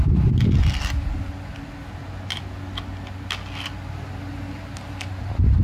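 A handful of sharp plastic clicks and clacks as small toy cars are set onto and slid along a plastic toy car-carrier's deck, with dull low bumps of handling at the start and near the end.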